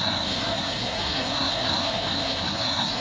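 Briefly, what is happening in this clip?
Fire engine's engine running steadily with a constant whine over it. The engine is kept running, as at the scene of a fire.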